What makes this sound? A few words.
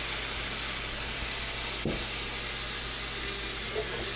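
sizzling pan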